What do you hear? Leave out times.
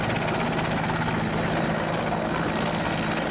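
Mi-17 helicopter with its twin turboshaft engines and main rotor running steadily while it sits on the ground.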